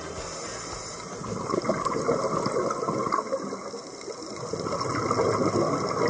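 Underwater scuba sound: bubbles from a diver's regulator gurgling out in bursts, louder about one and a half seconds in and again around four and a half to five and a half seconds in.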